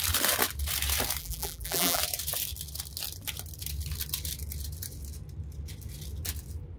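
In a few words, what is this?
plastic wrapper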